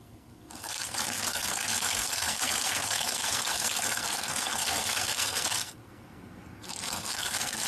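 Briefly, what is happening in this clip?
Stainless wire balloon whisk beating soft butter batter in a glass bowl, the wires clicking and scraping rapidly against the glass.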